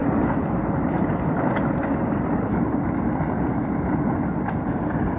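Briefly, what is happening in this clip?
Steady low rumble and hiss of drifting river ice floes grinding and rubbing against each other, with a few faint ticks.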